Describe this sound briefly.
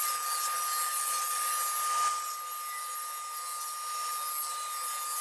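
Table saw running with a steady high whine as wooden boards are fed through its circular blade.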